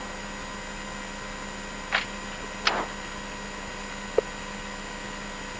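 Steady electrical hum inside a rally car's cabin, with two short clicks about two seconds in and a brief high blip about four seconds in.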